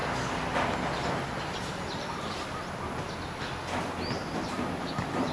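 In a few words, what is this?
outdoor ambience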